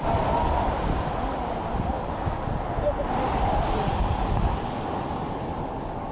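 Surf washing up on a sandy beach, with heavy wind buffeting the microphone.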